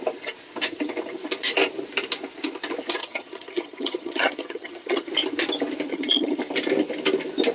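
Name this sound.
die-cutting machine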